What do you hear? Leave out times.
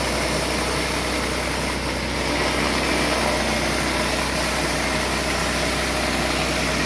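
Pressure washer running steadily while a 15-inch Surface Maxx surface cleaner sprays water onto concrete: a constant motor hum under the hiss of the spinning jets.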